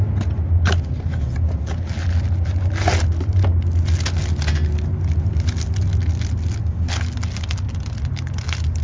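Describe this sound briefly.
Cardboard box and plastic packaging being handled: scrapes, crinkles and sharp clicks as items are lifted out and unwrapped.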